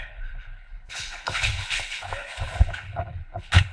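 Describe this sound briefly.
Airsoft gas blowback rifle firing.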